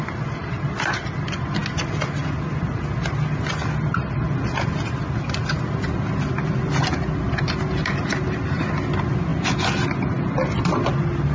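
Scattered light clicks and taps of hands handling a tube of metal polish against a stainless steel stove top, over a steady low hum, with a sharper knock about half a second in and another about ten seconds later.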